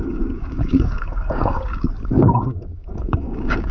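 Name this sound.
water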